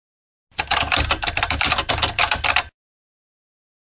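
Computer keyboard typing: a rapid run of keystroke clicks, starting just under a second in and lasting about two seconds.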